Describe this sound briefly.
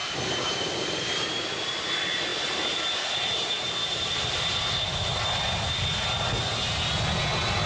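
Twin rear-mounted turbofan engines of a McDonnell Douglas MD-80/90-family airliner spooling up for takeoff.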